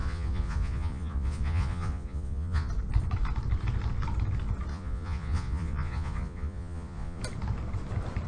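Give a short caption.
Laptop keyboard typing: irregular runs of light key clicks with short pauses, over a steady low room rumble.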